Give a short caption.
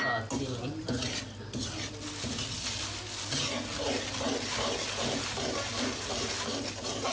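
A steel spoon stirring semolina as it roasts in ghee in a metal kadhai.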